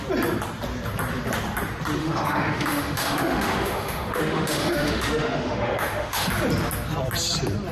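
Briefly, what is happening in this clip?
Table tennis ball being struck back and forth in rallies: quick sharp ticks of the ball off the paddles and its bounces on the table, with short pauses between points.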